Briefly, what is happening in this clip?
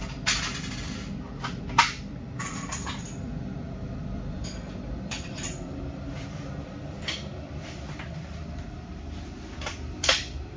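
Bolt-action .308 Win hunting rifle handled between shots.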